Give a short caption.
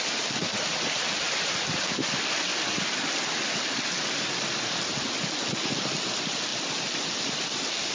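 Heavy rain pouring steadily onto a flooded asphalt parking lot, a dense even hiss.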